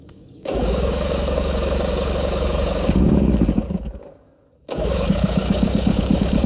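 Electric starter cranking an old Mercury 80 hp inline-four outboard in two attempts, each about four seconds long, with a short pause between them. The second attempt has an even chug of compression strokes. This is a hard-start test with the new enrichener valve pumping fuel into the crankcase.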